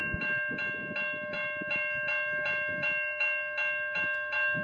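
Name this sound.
level crossing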